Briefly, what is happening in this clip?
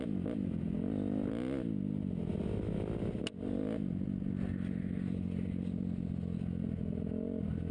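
Dirt bike engine heard close up from a camera mounted on the bike.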